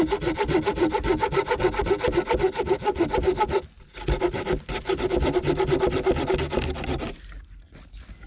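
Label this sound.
saw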